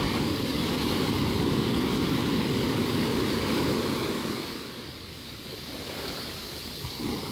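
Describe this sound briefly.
Sea surf breaking and washing up a sandy shore.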